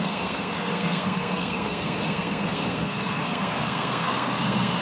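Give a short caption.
A cloth rag rubbing mineral oil into a maple and mahogany cutting board.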